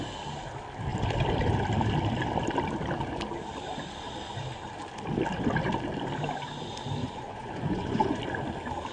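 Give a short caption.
Scuba divers' exhaled bubbles gurgling underwater from their regulators.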